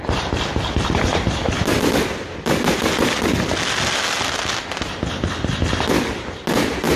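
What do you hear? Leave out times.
Aerial fireworks going off in quick volleys: rapid strings of sharp bangs in about five bunches, with crackling in between.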